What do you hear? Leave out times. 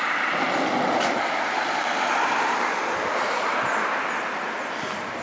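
Jet engine noise from a Boeing 777-300 airliner on final approach.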